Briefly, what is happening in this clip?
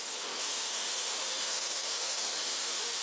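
Kärcher K2 Compact electric pressure washer spraying a jet of water onto a car: a steady, even hiss with the pump motor's faint hum underneath.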